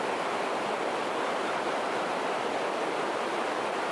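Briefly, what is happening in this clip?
A small waterfall: river water pouring over a low rock ledge and churning in white water below, a loud, steady rush.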